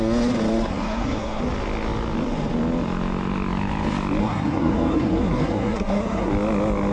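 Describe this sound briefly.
Dirt bike engine heard from on the bike, revving up and down repeatedly as the rider works the throttle and shifts through a twisty trail.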